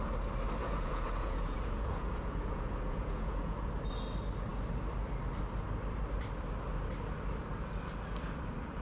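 Insects trilling steadily in one high, unbroken tone over a low background rumble, with a few faint clicks.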